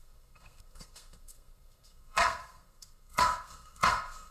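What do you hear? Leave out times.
Chef's knife cutting garlic chives on a wooden cutting board: scattered knocks of the blade against the board.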